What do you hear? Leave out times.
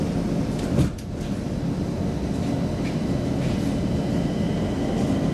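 Inside a C20 metro car at the platform: a steady low rumble from the standing train.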